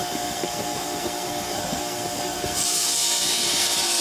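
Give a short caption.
Bench grinder running with a buffing wheel while a small brass key is pressed against it in four spells. Each spell adds a loud rushing hiss over the motor's steady hum.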